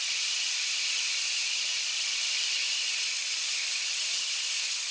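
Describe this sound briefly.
Acetylene air-induction turbo torch burning steadily against a copper pipe joint during silver soldering: a constant hiss with a steady high whistle running through it, as air is drawn into the nozzle to feed the flame.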